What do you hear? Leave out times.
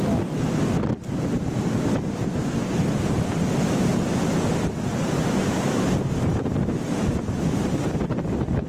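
Strong wind buffeting the microphone with a loud, steady rush, over the wash of breaking seas along the hull of a square-rigged sailing ship running before a gale.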